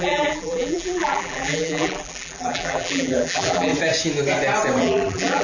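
People talking, their words indistinct.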